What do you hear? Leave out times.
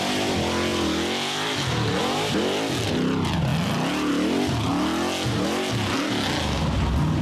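Rock bouncer race buggy's engine revving hard as it climbs a steep dirt hill, the pitch rising and falling again and again as the throttle is blipped on and off.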